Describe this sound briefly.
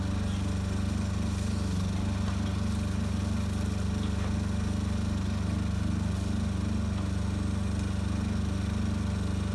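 Truck-mounted grapple saw crane's engine and hydraulics running steadily as the boom swings and the grapple closes on a tree trunk.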